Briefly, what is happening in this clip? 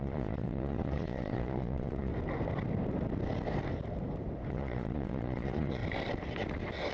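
Wind buffeting a head-mounted camera's microphone as a skier runs downhill, with the hiss of skis sliding over snow.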